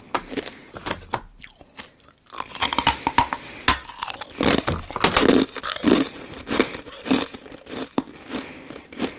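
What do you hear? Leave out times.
Close-miked crunching of carbonated ice being bitten and chewed.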